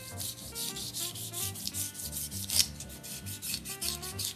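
Kitchen knife shaving the fine scales off a yellowtail (buri) belly in the sukibiki manner, a rasping scrape of the blade over skin and scales in quick repeated strokes, several a second.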